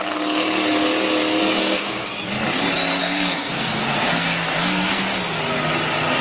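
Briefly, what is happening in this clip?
Monster truck engines revving, the pitch stepping up and falling back several times.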